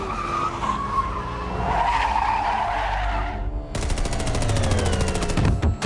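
Car tyres skidding and squealing as an SUV slides through a turn. About four seconds in, this gives way to a burst of rapid automatic gunfire, ending in a few separate shots or impacts.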